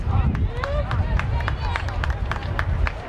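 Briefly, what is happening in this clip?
Outdoor football game sound: wind rumbling on the microphone under distant shouting and talk from players and onlookers.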